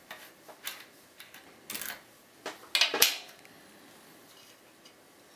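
Metal key sliding into and back out of a five-pin GTV euro-profile lock cylinder, its pins clicking and scraping in a series of short bursts, the loudest a little over two and a half seconds in.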